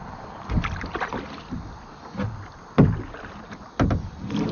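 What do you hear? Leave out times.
Double-bladed kayak paddle dipping and pulling through calm river water, with a splash at each stroke.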